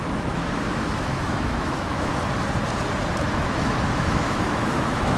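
Street traffic noise from cars and trams: a steady rumble that slowly grows a little louder, with a single sharp knock near the end.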